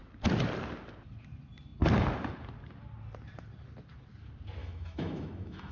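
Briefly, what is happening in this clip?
Three shots from a Benelli SBE2 12-gauge semi-automatic shotgun firing Federal 7.5 birdshot.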